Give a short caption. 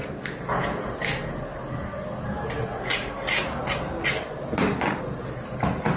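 Small knife slitting long green bhajji chillies and scraping out their seeds on a plastic cutting board.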